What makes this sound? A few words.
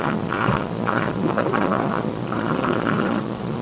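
wine slurping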